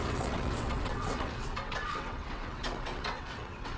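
Scania P250 skip-loader lorry driving past and moving off, its diesel engine and tyres a steady low rumble with scattered clicks and rattles, easing a little near the end.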